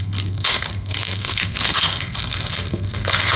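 Foil wrapper of a Panini Prestige football card pack being torn open and crinkled by hand, a dense rustle of crackles with one sharp crackle about half a second in.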